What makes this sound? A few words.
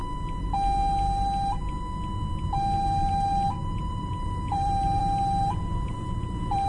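ambulance siren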